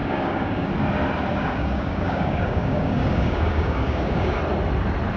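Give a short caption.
Boeing 757 twin-jet airliner at takeoff thrust, accelerating down the runway, rotating and climbing out.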